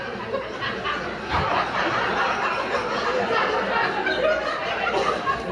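Audience laughing after a punchline, a steady mass of laughter from many people.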